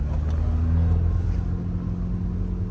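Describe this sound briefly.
Swapped 1.9 TDI PD150 four-cylinder turbodiesel in a VW Caddy van pulling under hard acceleration, heard from inside the cab: a loud, deep, steady drone that begins abruptly just before and holds on.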